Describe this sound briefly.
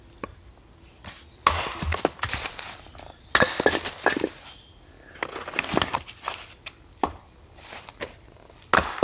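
Short hatchet splitting already-split firewood into smaller pieces on a stump chopping block: many sharp, irregularly spaced chops of the blade into the wood and block, some in quick runs of two or three, with the wood cracking apart.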